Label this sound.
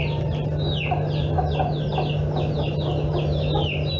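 bird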